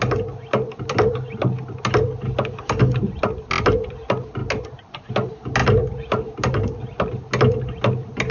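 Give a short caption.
Plastic hand-pump pressure sprayer being pumped up: the plunger is worked up and down in a quick, steady rhythm of strokes, building air pressure in the bottle.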